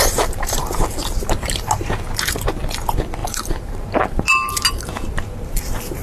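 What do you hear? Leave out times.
Close-miked eating: a person biting into and chewing a battered food, with crunchy bites and chewing in repeated bursts.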